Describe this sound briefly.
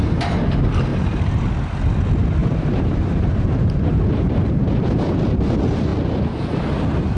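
Wind buffeting the microphone and road noise from a moving vehicle, a steady loud rumble.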